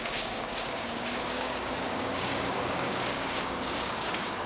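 Cooking noise at a street-food toast stall: a steady hiss with irregular short scratchy strokes and a faint low hum.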